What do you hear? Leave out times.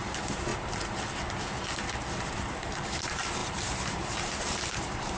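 Yellow padded paper mailer being opened and handled.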